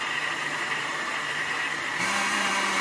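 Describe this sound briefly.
Fresh electric countertop blender running, whipping a liquid coffee-and-butter mixture.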